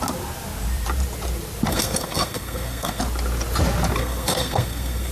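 Scattered small metal clicks and taps, with two sharper ones about four seconds in, as pliers bend and curl over a cotter pin on a vertical rod panic device's rod connection.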